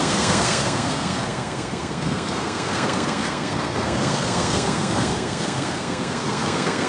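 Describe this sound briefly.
Sea surf breaking and washing over shoreline rocks.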